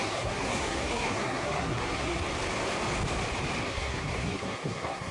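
Meitetsu 2000 series μSKY airport express running through a station at high speed without stopping: a loud, steady rush of wheel and air noise that eases slightly near the end as the train clears the platform.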